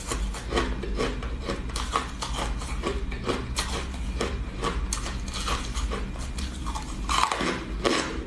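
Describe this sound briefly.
Frosted ice chunks crunched and chewed in the mouth, a fast, irregular run of crisp cracks and crunches, over a low steady hum.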